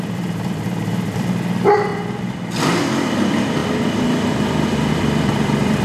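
Kawasaki H2 750 Mach IV's three-cylinder two-stroke engine running steadily, then revved and louder from a little under three seconds in. A short, sharp, high-pitched sound cuts through about two seconds in.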